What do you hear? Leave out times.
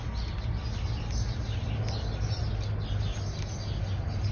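Small birds chirping repeatedly over a steady low hum.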